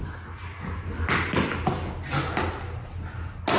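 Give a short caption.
A series of about seven sharp knocks and taps at irregular intervals, each with an echoing tail.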